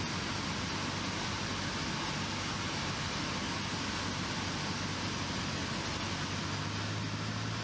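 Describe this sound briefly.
Cessna 152's four-cylinder Lycoming engine and propeller droning steadily, heard inside the cockpit with the rush of airflow, during final approach.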